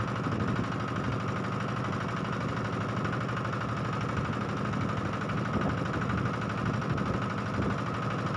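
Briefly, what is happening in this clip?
Engine of a small wooden fishing boat running steadily under way, a constant unchanging drone.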